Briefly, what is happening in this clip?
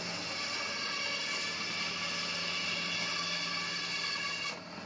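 Benchtop band saw running.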